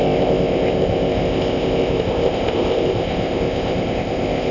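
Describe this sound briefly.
Go-kart engine heard from aboard the kart, running hard and steady under throttle, its pitch rising and falling gently as the kart drives through the turns and down the straight. The sound is muffled, with little treble.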